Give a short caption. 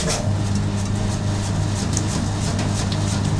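Electric chip-slicing machine running: a steady motor hum with rapid irregular ticking as the rotating blade disc cuts through tubers pushed down the feed chute.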